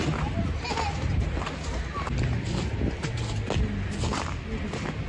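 Footsteps in fresh snow: a few soft, irregular crunches and one sharper knock about three and a half seconds in, over a low wind rumble on the microphone.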